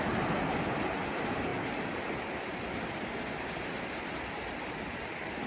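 Ocean surf washing onto a sandy beach: a steady rush of wave noise that eases slightly toward the end.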